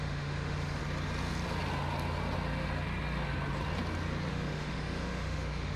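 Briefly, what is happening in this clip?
Ventrac compact tractor running with its Tough Cut brush-cutter deck spinning as it mows overgrown brush, a steady engine-and-blade drone.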